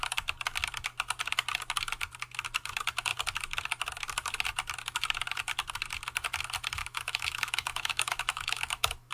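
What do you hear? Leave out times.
Continuous fast typing on an Archon AK87 mechanical keyboard with stock, unlubricated Tealios V2 linear switches and Leopold keycaps.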